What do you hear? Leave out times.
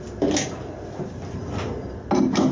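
Split die in a hand-turned tailstock die holder cutting a thread on a stainless steel stud in a lathe: irregular metallic clicks, clinks and scrapes as the bar is worked round in short strokes.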